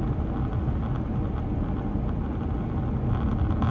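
Steady road noise of a car driving at highway speed, heard from inside the cabin, mostly deep in pitch and unchanging.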